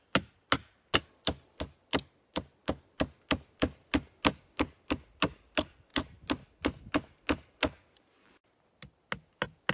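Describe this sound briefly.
Nails being driven into split birch poles with the back of a hatchet.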